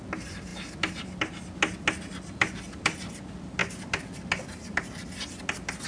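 Chalk writing on a chalkboard: a run of faint, short, irregular taps and scratches, two to three a second, as words are written.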